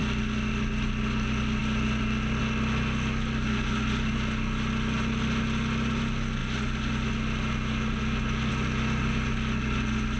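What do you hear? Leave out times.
Vehicle engine droning steadily at constant highway cruising speed, with continuous road and wind noise.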